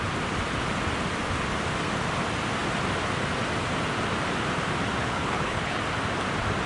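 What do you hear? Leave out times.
Steady wind rushing through pine trees.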